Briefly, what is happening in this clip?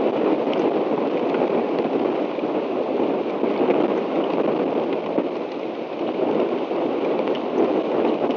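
Steady rain falling, a continuous even hiss with small swells in level.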